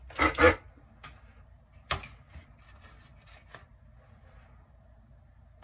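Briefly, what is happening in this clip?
A printed circuit board being handled and turned over on a wooden workbench: it slides and rubs.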